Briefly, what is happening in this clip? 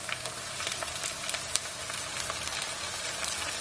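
Onions, garlic, green chillies and chopped tomatoes sizzling in hot oil in a clay pot, a steady crackle with scattered pops.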